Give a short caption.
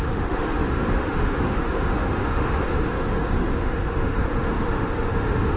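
Honda XRE300 single-cylinder motorcycle engine running under way in traffic, its pitch drifting up and down a little with speed. A steady low rumble of wind and road noise runs underneath.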